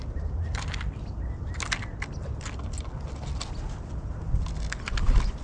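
Black-billed magpies pecking at peanuts on a wooden platform feeder: irregular sharp taps and clicks of bill on shells and wood, over a steady low rumble. The loudest knocks come about five seconds in.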